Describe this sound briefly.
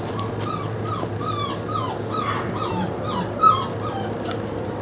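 German Shorthaired Pointer puppies, about five weeks old, whimpering faintly.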